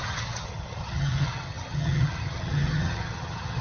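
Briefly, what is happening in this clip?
The four-cylinder engine of a 2000 Dodge Neon plow car revs repeatedly in short bursts as it pushes a homebuilt plow blade through wet, heavy snow.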